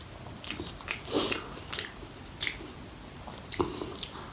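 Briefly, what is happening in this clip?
Close-miked chewing and slurping of chowmein noodles, with many wet mouth clicks and smacks at an irregular pace.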